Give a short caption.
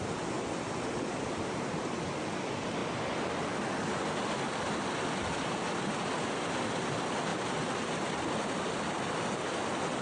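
Shallow mountain stream rushing over rocks, a steady even rush of water.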